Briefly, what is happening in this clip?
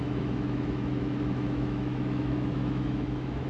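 Toyota Supra's straight-six engine droning steadily at about 2,500 rpm, heard from inside the cabin while driving. The driveline runs smoothly with no clunking, the newly fitted OS-Giken limited-slip differential having taken out the slop.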